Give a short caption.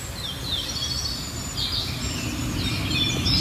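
Small birds chirping and singing outdoors in quick runs of short high notes.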